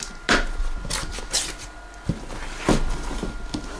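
A cardboard shipping case being pulled open by hand: a sharp knock about half a second in, then scraping and rustling of cardboard with a few more knocks.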